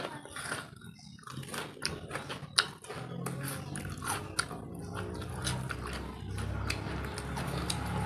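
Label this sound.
eating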